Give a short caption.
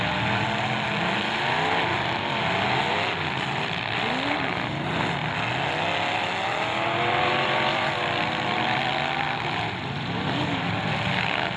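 Several demolition derby cars' engines running and revving at once, their pitches rising and falling over each other as the cars accelerate and push into one another.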